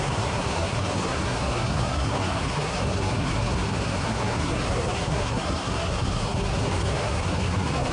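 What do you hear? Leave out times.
River water pouring over low concrete weirs: a steady, continuous rushing. Wind buffets the microphone, adding an uneven low rumble.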